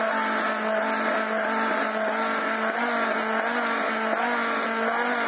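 Immersion blender motor running steadily with a constant hum, its blade emulsifying egg, garlic and oil into aioli in a tall plastic beaker.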